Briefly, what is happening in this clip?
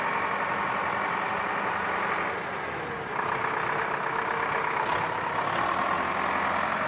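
Sonalika 60 tractor's diesel engine running at a steady idle.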